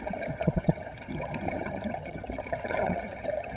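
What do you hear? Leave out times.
Underwater sound picked up by a submerged camera.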